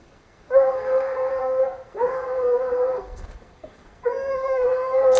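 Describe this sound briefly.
A hunting dog baying.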